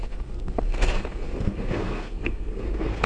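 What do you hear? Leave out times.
Close-miked biting and chewing of a thick slab of ice with a green powdery coating: continuous crunching with many sharp cracks.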